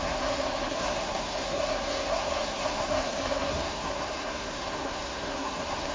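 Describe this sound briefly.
Studer S25 CNC cylindrical grinding machine running: a steady motor and spindle whir with a hiss and a held hum.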